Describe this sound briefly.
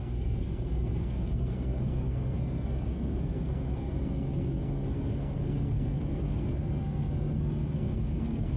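Car engine and tyres heard from inside the cabin while driving on a wet road: a steady low engine drone with tyre hiss from the wet surface.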